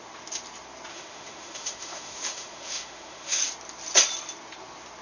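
Comic books being handled and set down: several short crinkling rustles, and a sharper tap about four seconds in.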